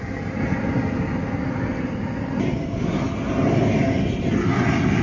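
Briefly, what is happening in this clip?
Handheld propane weed-burner torch blasting a large flame onto charcoal briquets to light them.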